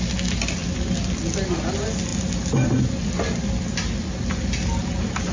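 Steak and masa picadas sizzling on a flat-top griddle while a metal spatula scrapes and clicks on the steel, with a steady hum underneath. One louder knock and clatter about two and a half seconds in.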